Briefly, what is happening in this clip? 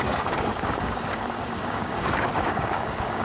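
Wind rushing over a handlebar-mounted phone's microphone and bicycle tyre noise as the bike freewheels downhill.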